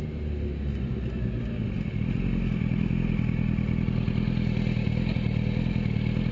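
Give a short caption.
Yamaha YZF-R1's inline-four engine running at low revs as the bike pulls up.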